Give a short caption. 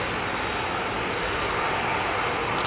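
Boeing 767-300ER freighter's twin jet engines running as it taxis onto the runway for takeoff.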